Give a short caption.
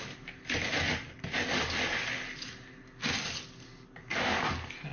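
Wooden spoon stirring a large bowl of Rice Chex cereal coated in melted chocolate and peanut butter.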